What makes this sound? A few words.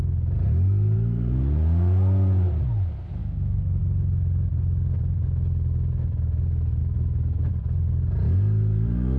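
UTV engine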